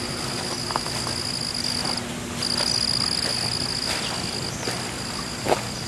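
An insect trilling in one steady high tone, breaking off briefly about two seconds in and again about four and a half seconds in. Occasional soft footsteps on grass and dirt.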